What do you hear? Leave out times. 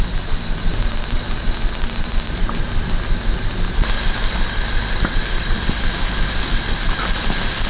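Braided yeast doughnuts deep-frying in oil over low heat, with a steady, gentle sizzle and crackle of bubbling oil.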